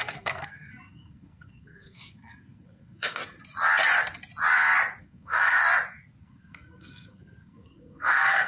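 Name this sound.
crow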